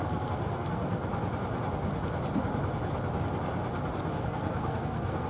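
A steady low rumble, with faint, crisp clicks scattered through it from a cat crunching dry kibble.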